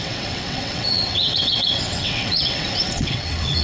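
Small birds chirping outdoors: a few short, high calls and a quick run of notes in the middle, over a steady background hiss.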